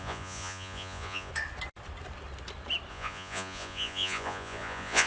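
Chickens calling faintly: scattered short, high peeps and clucks. A couple of sharp clicks come a little before the end.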